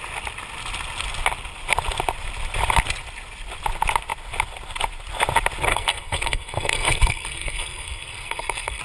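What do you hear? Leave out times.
Lapierre Spicy full-suspension mountain bike descending a rocky trail: tyres crunching over loose stones, with frequent irregular rattles and clanks from the bike as it hits rocks.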